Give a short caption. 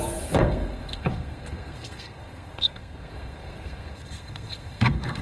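SmartCap truck canopy side door unlatching and opening.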